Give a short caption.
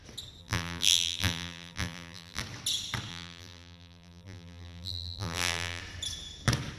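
Basketball dribbled on a hardwood gym floor.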